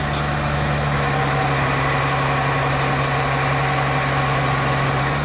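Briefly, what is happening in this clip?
Diesel engine of a crawler-mounted hydraulic piling rig running steadily as the rig is loaded onto a low-loader trailer.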